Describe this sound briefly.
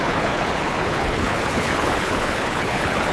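Sea waves washing onto the shore: a steady rush of surf.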